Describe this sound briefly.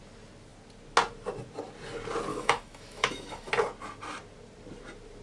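Metal cake server scraping along an aluminium baking tray as it is worked under a piece of syrup-soaked baklava.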